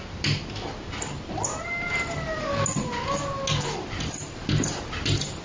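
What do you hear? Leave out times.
Sphynx cat giving two long, drawn-out angry meows through the window glass.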